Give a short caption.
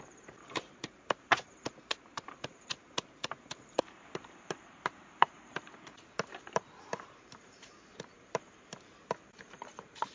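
Wooden pestle pounding in a mortar.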